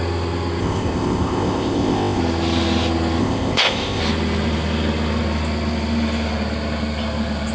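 A steady low mechanical hum, with a single sharp click about three and a half seconds in.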